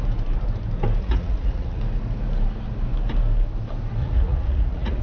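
Steady low rumble of wind and road vibration on a GoPro camera riding on a moving bicycle, with a few faint clicks.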